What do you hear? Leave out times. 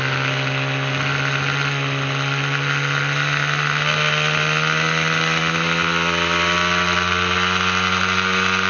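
Mini motorcycle engine running hard at high revs. Its pitch drops and jumps several times as the rider shifts and brakes.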